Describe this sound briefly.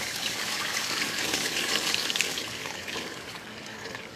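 Dirty water pouring steadily from a carpet extractor's drain hose into a floor drain as its recovery tank is emptied.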